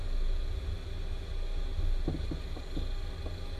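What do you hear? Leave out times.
Cockpit sound of an Avro RJ100 on the ground: its four Lycoming LF507 turbofans run with a steady low rumble and a constant whine while it taxis onto the runway.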